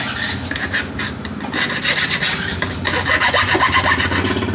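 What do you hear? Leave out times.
A steel hand file rasping back and forth over the tops of nails set upright in a plywood board, in quick repeated strokes, as the nail ends are filed down.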